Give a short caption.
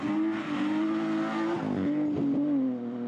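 Rally cars passing at speed one after another, first a Subaru Impreza's turbocharged flat-four and later a BMW 3 Series Compact. The engine notes rise and drop again and again through gear changes and lifts.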